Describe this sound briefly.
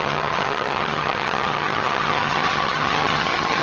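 Airbus A330-200 jet airliner on final approach, its engines making a steady roar with a faint high whine.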